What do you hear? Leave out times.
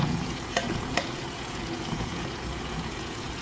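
Bell pepper strips sizzling in a frying pan while being stirred with a spatula.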